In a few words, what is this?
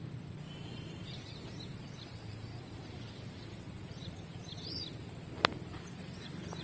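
bird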